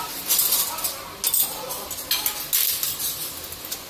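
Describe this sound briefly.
Irregular sharp clicks and knocks as orange plastic tile-levelling clips and hand tools are handled against glossy ceramic floor tiles.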